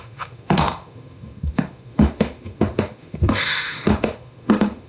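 Plastic Breyer model horse knocked and tapped on a wooden floor: a string of irregular thunks and taps, with a short rustle about three and a half seconds in.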